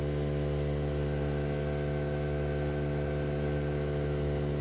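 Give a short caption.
Small motorboat's engine running at a steady cruising speed, an even unbroken drone.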